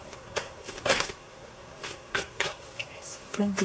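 A tarot deck shuffled by hand, overhand: irregular quick slaps and riffles of card on card, with a longer flurry about a second in. A voice begins near the end.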